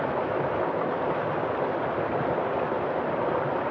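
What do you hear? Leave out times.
Shallow rocky stream running steadily, its water rushing through a small cascade between boulders in an even, unbroken wash.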